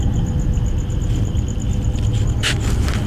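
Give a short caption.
Steady low background rumble.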